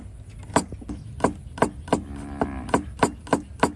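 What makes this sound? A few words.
chopping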